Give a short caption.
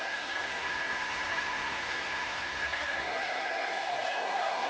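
Steady whooshing hum of an electric blower appliance, with a thin, steady motor whine on top.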